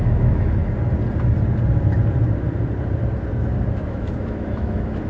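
Truck's diesel engine running at low speed as the lorry rolls slowly, heard inside the cab as a steady low hum.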